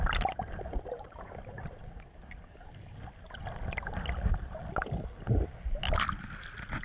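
Muffled underwater swirling and bubbling heard through a submerged action camera's housing in the sea, with two louder rushes of bubbles or splashing, one near the start and one about six seconds in.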